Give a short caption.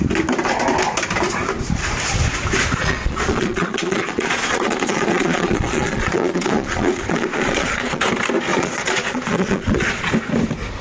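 A dog mouthing, pushing and batting a plastic watering can about: a constant, irregular run of hollow clattering knocks, scrapes and rattles.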